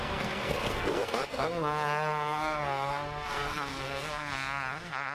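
Motocross dirt bike engines revving hard as bikes ride the track. The pitch sweeps up about half a second in, then holds a wavering note as the throttle is worked, and it drops away near the end.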